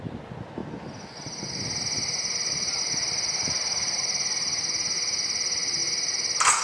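Cicada buzzing: a shrill, finely pulsing trill that swells in about a second in and then holds steady. A short burst of noise comes near the end.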